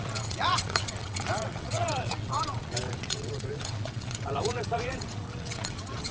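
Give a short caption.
Horses walking on a dirt track, their hooves making an uneven patter of soft clip-clops, with people talking in the background over a steady low rumble.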